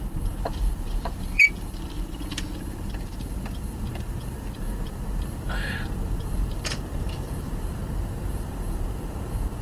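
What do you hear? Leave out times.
Inside a moving car: steady low engine and road rumble, broken by sharp, short ticks at irregular intervals.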